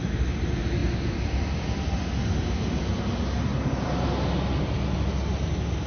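Jet airliner on approach, heard from a distance: a steady low engine rumble.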